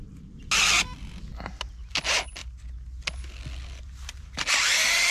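A few short scraping rustles, then a power drill starts up near the end and runs steadily, boring into the trunk of a tree infested with red palm weevil to treat it.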